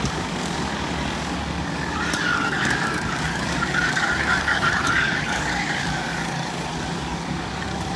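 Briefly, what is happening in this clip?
Several 270cc racing karts' engines running past the trackside in a steady mechanical drone.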